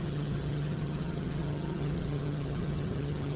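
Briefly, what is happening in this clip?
Helicopter in steady flight: the even drone of its rotor and engine, with a constant low hum that does not change.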